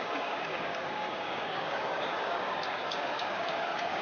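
Steady murmur of a sparse arena crowd, with a few short sharp knocks about three seconds in as the basketball is bounced on the hardwood court during the free-throw routine.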